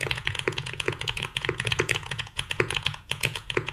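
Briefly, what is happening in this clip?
Mode 80 mechanical keyboard with lubed Everglide Aqua King linear switches on an FR4 plate and GMK keycaps, typed on fast and continuously as a dense stream of key clacks.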